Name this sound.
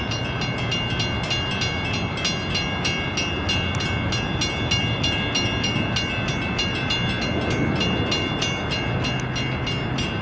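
crossing bell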